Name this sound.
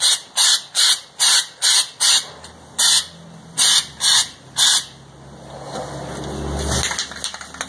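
spray can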